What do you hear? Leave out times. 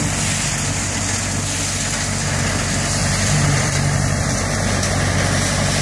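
ODB 650 trailer-mounted leaf vacuum running steadily, its engine hum under a loud rush of air and leaves being sucked through the intake hose and blown into the truck box.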